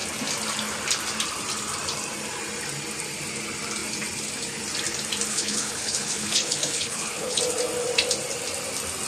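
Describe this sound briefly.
Shower water running steadily and spattering onto clothing, with irregular crackly splashes.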